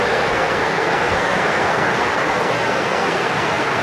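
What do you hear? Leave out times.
A river rushing steadily: a constant, even wash of moving water.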